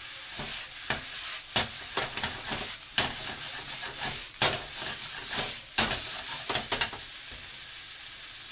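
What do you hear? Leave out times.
Noodles and cabbage sizzling in a hot frying pan over a gas flame while being stirred, the sizzle swelling a few times.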